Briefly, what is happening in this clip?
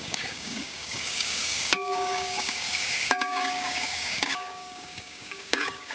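Chicken leg pieces sizzling as they are fried and stirred in oil, ghee and spiced onion-tomato masala in a large pot.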